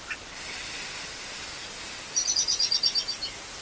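A small bird singing a quick trill of about ten short, high notes lasting about a second, starting a little past halfway.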